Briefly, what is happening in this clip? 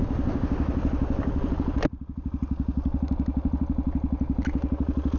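Suzuki DRZ400SM's single-cylinder four-stroke engine, heard from on the bike.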